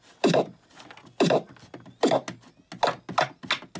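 Circuit-bent Mix me DJ toy beat machine playing its drum-beat pattern while a pitch-bend pot is turned: the hits come closer and closer together, the beat speeding up toward the end.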